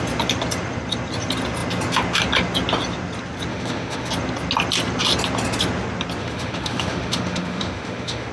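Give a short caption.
A stick stirring and scraping resin and liquid hardener in a small plastic cup: faint, irregular clicks and scrapes, over a steady low hum.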